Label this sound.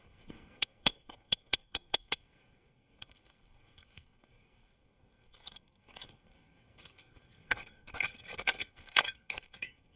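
hand trowel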